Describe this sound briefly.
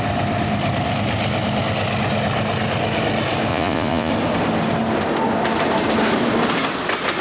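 Diesel freight train passing: a steady locomotive engine hum.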